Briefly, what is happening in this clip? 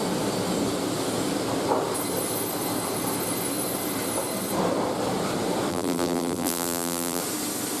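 Sawmill log-handling machinery running: chain conveyors and rollers moving debarked logs, a steady mechanical din with a hum and a high whine that comes and goes. Occasional knocks sound as logs shift on the steel.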